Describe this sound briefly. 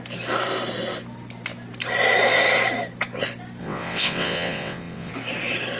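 Tortoise biting and tearing at shredded food in a plastic dish.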